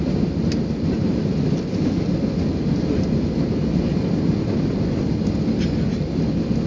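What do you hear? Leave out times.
Cabin noise of an Airbus A319 on its takeoff roll: CFM56 engines at takeoff thrust and the rumble of the runway, a loud steady low roar.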